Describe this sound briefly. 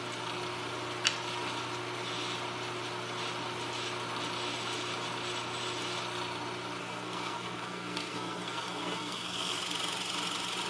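Drill press motor running steadily with a constant hum while its bit is fed down into a wooden block.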